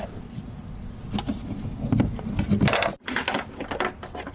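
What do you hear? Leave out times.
Handling noises from plastic wiring-harness connectors being unclipped and the harness worked out through the tailgate's access hole: scattered small clicks, knocks and rubbing.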